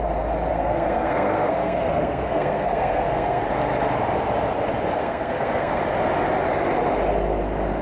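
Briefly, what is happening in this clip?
A column of Lada Nivas and other cars driving past one after another on a paved road.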